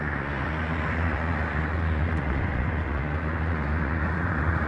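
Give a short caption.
Car pulling away and driving on.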